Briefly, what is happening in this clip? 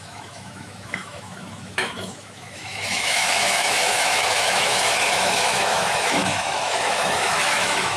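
Onion-tomato masala sizzling in a frying pan as it is stirred with a spatula.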